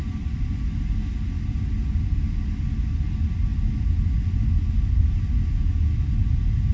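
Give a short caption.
Aircraft cabin noise from a plane on the move at the airport: a steady low rumble under a thin, steady engine whine.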